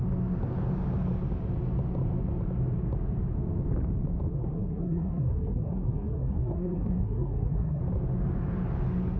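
Steady low rumble with a constant hum from a ride on an e-bike. A rushing noise swells and fades twice, about a second in and again near the end, like road vehicles passing.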